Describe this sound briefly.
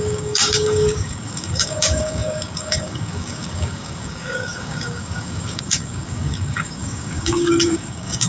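Wood campfire crackling, with irregular sharp pops, over a steady high-pitched trill of night insects.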